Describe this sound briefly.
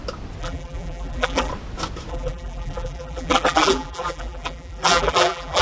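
Crinkling and rustling of a foil-faced Dynamat sound-deadening sheet and its paper backing as they are handled, peeled and pressed onto a car's floor pan, in several bursts with a few sharp knocks between.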